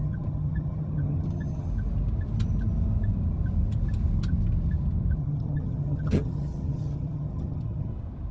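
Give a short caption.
Car interior with a low engine and road rumble, quiet while stopped.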